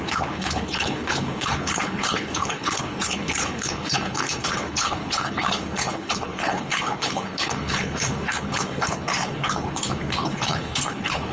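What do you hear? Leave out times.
A 40-day-old Labrador puppy lapping milk fast from a steel bowl: a steady run of quick, closely spaced lapping clicks.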